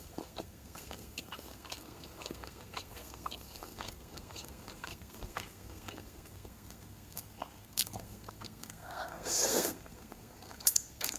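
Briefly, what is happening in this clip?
A person chewing and biting into sushi rolls topped with chuka seaweed salad: many small wet clicks and light crunches.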